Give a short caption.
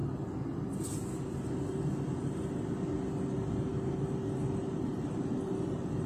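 Gantry car-wash drying blowers running.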